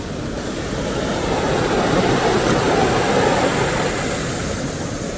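River water rushing over rocks through shallow rapids: a steady rush that swells a little in the middle.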